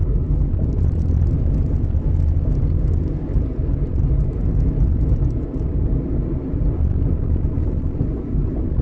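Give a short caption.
Steady low rumble of a car driving on city streets, engine and tyre noise heard from inside the cabin, with faint scattered ticks.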